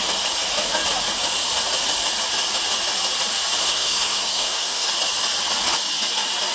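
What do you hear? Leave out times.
Large sawmill band saw running and sawing through a log, a steady high hiss of the blade in the wood.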